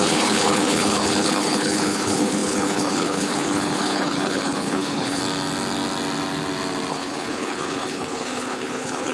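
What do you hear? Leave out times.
Radio-controlled model airplanes droning overhead with a steady propeller buzz.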